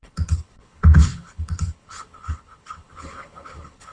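A few faint clicks and small knocks over near silence, the strongest about a second in.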